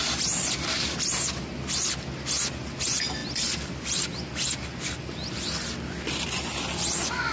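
A thin white plastic sheet wound tightly around a PVC pipe: a swishing rustle with each pull and turn, about two a second, with a brief pause about two-thirds of the way through.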